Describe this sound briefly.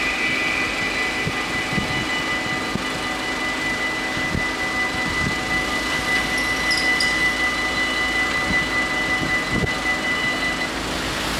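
NS Stadler FLIRT electric train running past a level crossing.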